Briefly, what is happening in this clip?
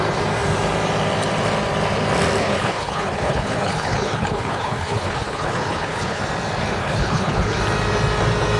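Calmato Sport radio-controlled model airplane's motor droning steadily in flight, holding a nearly constant pitch.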